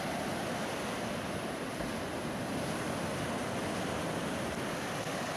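Sea waves breaking over rocks and washing onto the shore: a steady, loud rushing.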